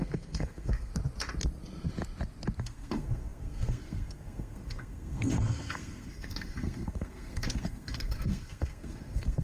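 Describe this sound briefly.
Hand tools working a hard-to-reach bolt: a stream of irregular ratchet clicks and metal knocks and clanks.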